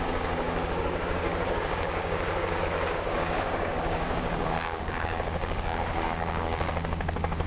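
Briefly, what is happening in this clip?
Light turbine helicopter with a two-blade main rotor flying in low and hovering just above a grass field, its rotor beating in a rapid, steady chop.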